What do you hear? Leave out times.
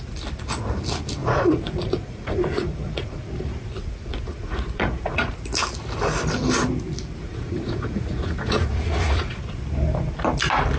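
Close-up eating sounds: slurping stir-fried instant noodles and chewing them with crisp roasted seaweed, full of wet mouth clicks and smacks.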